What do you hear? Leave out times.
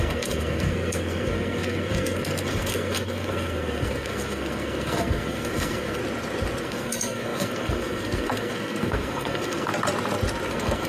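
Crabs simmering and bubbling in coconut milk in a stainless steel pan, with a metal spoon clinking and scraping against the pan as the crabs are turned and squash and green beans are added and stirred in. The clinks come irregularly.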